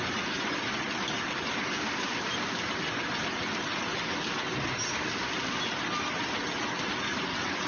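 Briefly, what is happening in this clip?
JDZ-120P automatic bottle cartoning machine running continuously, a steady dense mechanical noise.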